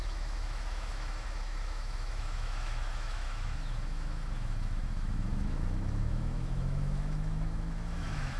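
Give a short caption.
A car engine running.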